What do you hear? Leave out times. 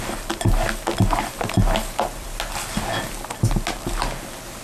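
Rubber spatula folding thick chiffon cake batter in a glass bowl: irregular soft taps, scrapes and squelches against the glass as meringue is folded in and the sides are scraped clean.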